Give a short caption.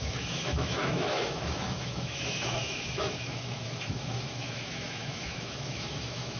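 Bathtub faucet running steadily into a filled tub.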